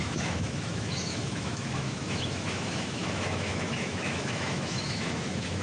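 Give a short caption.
Steady patter of rainwater on corrugated metal roofs after a shower, with a low rumble underneath.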